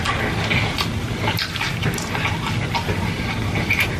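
Close-up chewing of crispy fried food, heard as scattered crunches and wet mouth clicks.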